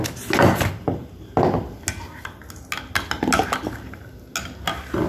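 Dishes and a small glass being handled on a table: a string of irregular clinks and knocks.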